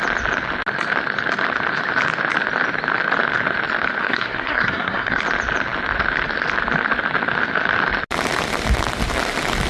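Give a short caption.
Outdoor ambience of a steady, high-pitched animal chorus with many small crackling clicks.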